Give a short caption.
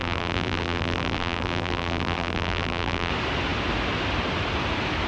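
Small river rushing over low stone weirs.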